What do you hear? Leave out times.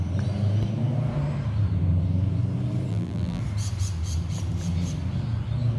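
Low, steady rumble of engine and road traffic.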